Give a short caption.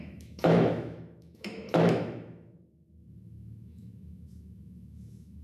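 Aristo Mate 1310 flatbed cutting plotter running over a steady low hum.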